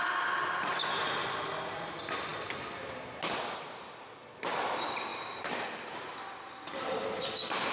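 Badminton rally in a large hall: sharp racket strikes on the shuttlecock, a second or more apart, each trailing off in the hall's echo, with sneakers squeaking on the court floor between hits.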